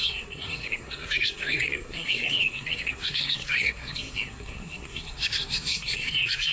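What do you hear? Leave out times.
Sooty-headed bulbul (kutilang) calls.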